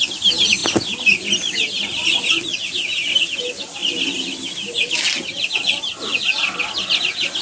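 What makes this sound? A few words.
chick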